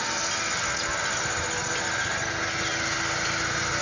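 Steady field ambience: insects trilling continuously at a high pitch over a steady low mechanical hum.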